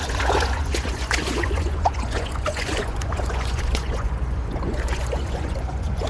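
Water sloshing and trickling around a spearfisher in the water, with many small sharp clicks and a steady low hum underneath.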